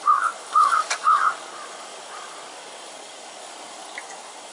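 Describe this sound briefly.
Small clicks and scrapes of a plastic military canteen being handled and opened.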